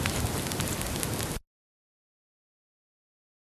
Freixiosa, Miranda do Douro, Portugal. Mapa Sonoro do Rio Douro. Douro River Sound Map
Portugal, February 2014